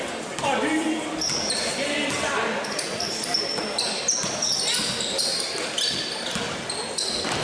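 Sneakers squeaking in short, high chirps on a hardwood gym floor and a basketball being dribbled, with spectators' voices and shouts echoing around a large gym.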